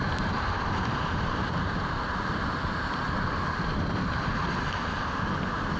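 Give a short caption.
Steady wind rush on the camera's microphone from a motorcycle cruising at road speed, mixed with the bike's engine and tyre noise on a wet road.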